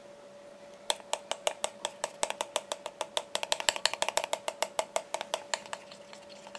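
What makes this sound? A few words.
spoon stirring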